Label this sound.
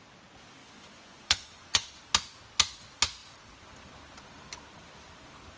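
hammering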